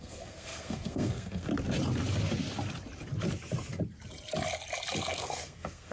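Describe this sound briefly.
A blue plastic water jug being handled and shifted: irregular knocks and bumps of hard plastic.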